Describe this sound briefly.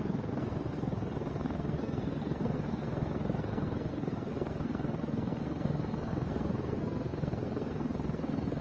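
Helicopter in flight: a steady, unbroken drone of rotor and engine.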